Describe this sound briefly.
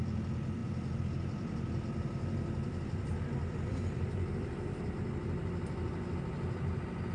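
GAZelle route minibus driving, heard from inside the passenger cabin: a steady engine and road drone.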